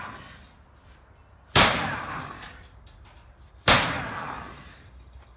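Sledgehammer striking a sheet-steel shed twice, about two seconds apart, each blow a loud metallic clang that rings and fades over a second or so; it opens on the fading ring of a blow just before.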